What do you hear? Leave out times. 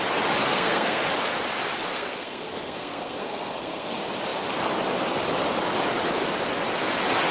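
Small waves breaking and washing up on a sand beach.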